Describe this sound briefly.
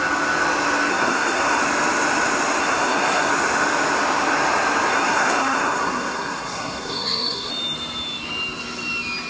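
1950s Airway Sanitizor Model 66 vacuum cleaner motor running steadily.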